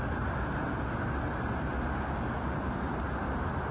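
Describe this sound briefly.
Steady road traffic noise from a city street.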